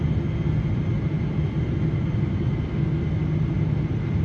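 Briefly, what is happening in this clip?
Steady cabin noise of an airliner in flight: engine and airflow noise, heaviest in the low end, with faint high steady whines running through it.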